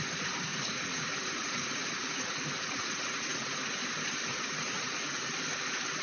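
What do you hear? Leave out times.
Steady rain, an even hiss with no break.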